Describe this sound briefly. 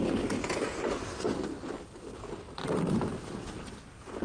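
Boots crunching on packed snow while a plastic pulka sled is dragged by its shafts and scrapes over the snow.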